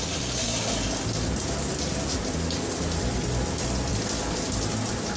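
Shower running: water spraying from a showerhead onto a tiled wall as a steady hiss, which stops suddenly near the end.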